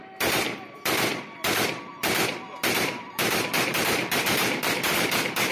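Celebratory gunfire from several rifles fired into the air. It starts as single shots about every half second, then turns into a rapid run of shots from about three seconds in.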